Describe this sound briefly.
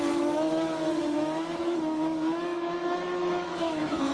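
Burnouts: engines held at high revs with tyres spinning and squealing on the road, the engine pitch wavering up and down.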